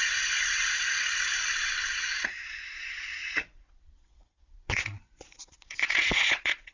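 Panasonic RX-FS60 radio cassette recorder's loudspeaker hissing with static while the legs of its volume control are bridged. The hiss cuts out a few seconds in, then crackles and pops as contact is broken and made again, and returns near the end. Sound reaching the speaker with the volume control bypassed is the sign that the volume control is faulty.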